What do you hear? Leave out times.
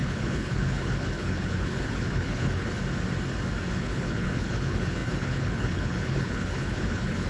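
Sounder MP40PH-3C diesel locomotive idling at a level crossing: a steady low rumble with an even hum, heard from inside a car.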